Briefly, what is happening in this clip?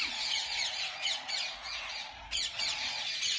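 Many caged breeding birds chirping and squawking together in a dense, continuous chatter.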